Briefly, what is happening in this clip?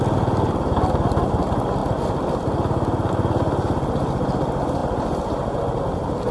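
Steady engine and road noise of a vehicle driving through city traffic.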